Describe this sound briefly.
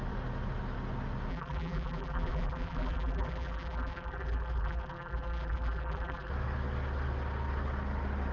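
Diesel engines of parked semi trucks idling, a steady low drone with a constant hum.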